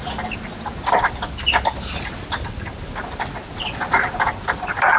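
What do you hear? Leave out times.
Pied European greenfinches giving short, scattered chirps, faint and irregular.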